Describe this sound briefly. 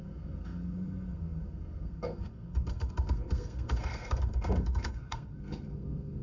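Typing on a laptop keyboard.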